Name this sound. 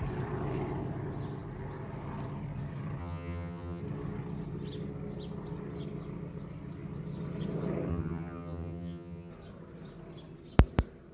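birds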